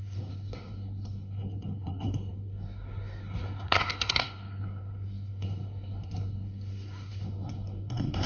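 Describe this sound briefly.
Steel parts clinking and tapping on a workbench as a flat steel arm is handled: several separate sharp clinks.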